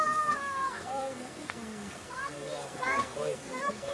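A child's voice calling out in one long high note that falls away at the end, followed by several short high voices chattering.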